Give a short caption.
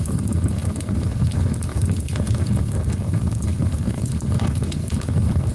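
Wood fire burning in a fireplace: a steady low rumble of flames with sharp crackles and pops at irregular intervals, a few of them louder than the rest.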